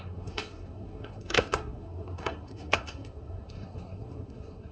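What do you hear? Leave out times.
A handful of light, sharp taps and clicks as a plastic container and a pen are handled on paper on a tabletop.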